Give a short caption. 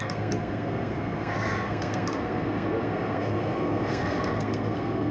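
Steady rushing outdoor noise at the sea shore, with a constant low hum and a few faint, irregular high ticks.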